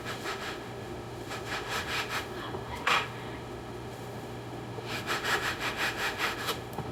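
Kitchen knife sawing through raw bacon on a wooden cutting board, cutting it into lardons: runs of quick back-and-forth strokes with the blade rasping on the board, and one sharp knock a little before three seconds in.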